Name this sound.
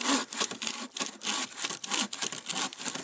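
bow saw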